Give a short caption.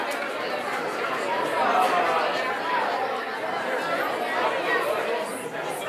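A congregation's chatter: many people talking at once in overlapping conversations, no single voice standing out, carrying in a large room.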